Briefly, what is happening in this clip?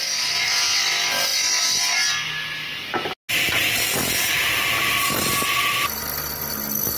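Motor-driven bench circular saw crosscutting wooden door pieces.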